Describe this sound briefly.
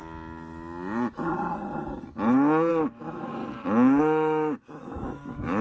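Beef cows in a herd mooing again and again, long drawn-out moos that overlap.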